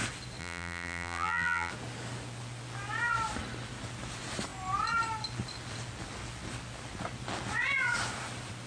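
Bengal kitten meowing: four short, high-pitched meows about two seconds apart, each rising then falling in pitch.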